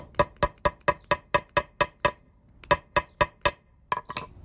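A hammer striking a steel grommet hole-punch cutter to punch a hole through fabric. A quick run of about a dozen blows, roughly five a second, each with a high metallic ring, then a short pause and two shorter runs of blows.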